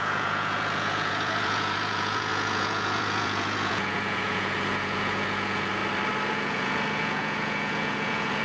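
Freshly overhauled tractor diesel engine running steadily under load during a load test; its tone shifts abruptly about three and a half seconds in.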